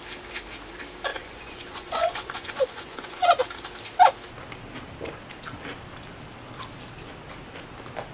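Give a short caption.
Chewing and crunching the chocolate-coated tip of a wafer ice cream cone.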